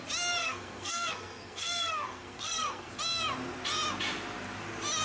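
Young tabby kitten meowing loudly and repeatedly, about eight or nine short high meows that each rise and fall in pitch, one roughly every three-quarters of a second: a kitten calling for its missing mother.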